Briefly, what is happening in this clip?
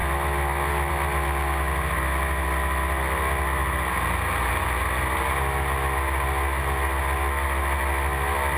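Radio-controlled model copter's motor and rotors running steadily, heard up close from the camera mounted on it, the pitch wavering slightly in flight.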